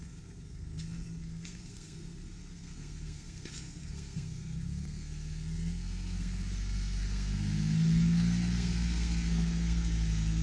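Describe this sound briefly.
Jeep Wrangler engine pulling through a water-filled mud hole.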